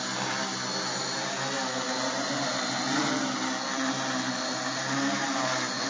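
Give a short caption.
Scratch-built tricopter's three electric motors and propellers buzzing in flight, several pitched whines drifting up and down as it holds its hover.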